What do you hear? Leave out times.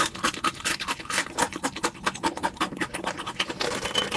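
Close-miked eating sounds: saucy instant noodles slurped off chopsticks and chewed, a dense run of small wet clicks and squelches.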